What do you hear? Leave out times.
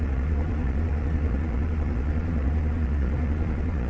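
Panasonic top-loading washing machine spinning its tub at speed: a steady motor hum with a low rumble that holds even throughout.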